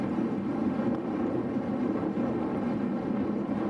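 Steady rumble of wind across the microphone of a camera on a moving road bicycle, with tyre and road noise beneath.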